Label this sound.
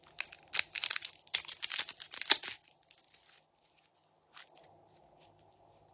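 plastic bag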